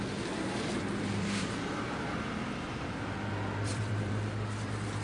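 Steady urban background noise with a continuous low hum, like distant traffic and machinery, broken by a few brief rustling clicks.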